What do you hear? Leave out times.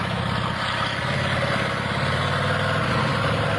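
Monster truck engine running loud as the truck drives along the dirt track.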